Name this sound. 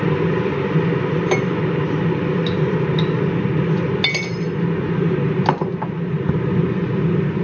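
jars and spoon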